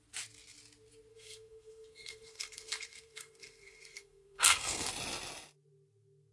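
A cardboard matchbox handled and its drawer slid open, with small scrapes and rattles of the matches inside. About four and a half seconds in, a match is struck with a sharp scratch and flares, hissing for about a second before cutting off suddenly.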